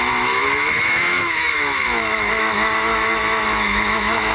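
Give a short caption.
Open-wheel race car's engine heard onboard while lapping.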